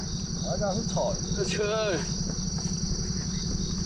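A steady high-pitched drone of insects, with faint voices talking in the background about one and two seconds in.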